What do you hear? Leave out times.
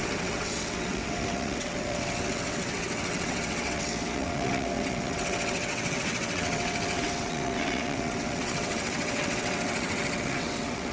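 SP-ZD4500x2500 automatic jumbo folder gluer running with corrugated board being fed through it: steady mechanical running noise with a steady motor whine.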